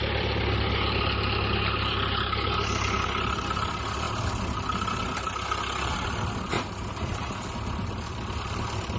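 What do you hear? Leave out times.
Ford tractor engine running steadily under load as the tractor drives a pole strapped across its rear tyre to climb out of a mud hole.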